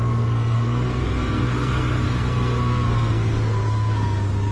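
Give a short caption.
Taiga Varyag 550 V SE snowmobile running at a steady cruise.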